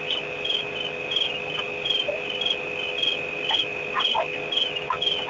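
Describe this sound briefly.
Insect chorus.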